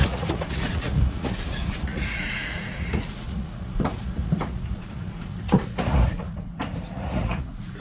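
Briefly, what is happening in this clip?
Irregular knocks and clunks of people moving about a moored motorboat and searching it, over a steady low hum.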